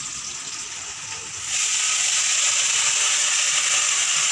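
Oil sizzling in a steel wok where onions, whole spices and cashews are frying; a steady hiss that jumps louder about one and a half seconds in.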